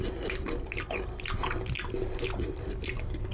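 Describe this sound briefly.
Close-up wet eating sounds: fingers squishing rice into oily mutton curry on a steel plate, and chewing and lip-smacking of the mouthfuls. It is a dense, continuous run of small clicks and squelches.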